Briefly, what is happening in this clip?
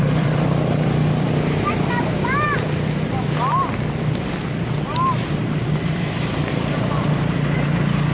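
A steady low engine-like hum runs under brief high squeaky calls that rise and fall.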